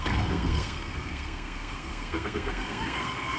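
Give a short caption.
Front-loader garbage truck running, growing louder as it pulls up, with several sharp metal bangs and hisses as its forks engage a dumpster. A steady whine from the hydraulics follows as the arms lift the dumpster over the cab.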